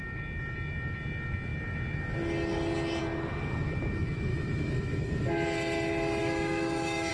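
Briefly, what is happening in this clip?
Union Pacific freight train approaching and passing, its lead locomotive sounding the grade-crossing horn pattern: long, long, short, long, each blast louder as it nears. From about the last blast the head-end diesel locomotives go by close at hand, with heavy engine rumble and wheel noise.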